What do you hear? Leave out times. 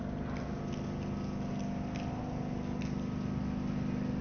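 Steady machinery hum from the dry dock, with several even tones under a hiss, and scattered light ticks throughout.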